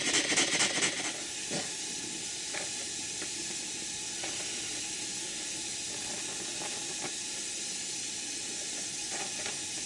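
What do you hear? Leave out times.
Large cast-iron horizontal model steam engine running on live steam: a steady hiss of steam.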